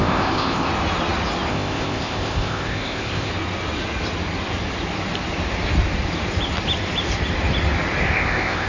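Steady low rumble of distant city road traffic heard from high up, with a few faint high chirps about two-thirds of the way through.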